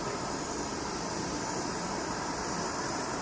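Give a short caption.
Steady jet aircraft noise on an airport apron: an even, unbroken roar with no distinct events.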